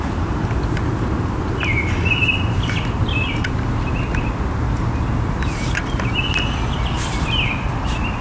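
Birds chirping in short repeated calls over a steady low background rumble, with a few brief clicks.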